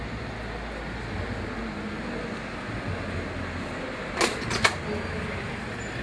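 A vehicle engine running with a steady low rumble, and two sharp clicks in quick succession a little past halfway.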